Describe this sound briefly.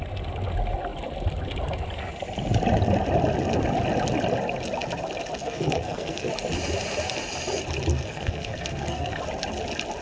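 Scuba diver breathing through a regulator underwater.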